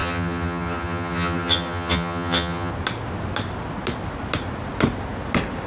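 A hand hammer striking nine times at a steady pace of about two blows a second, each blow sharp with a short bright ring.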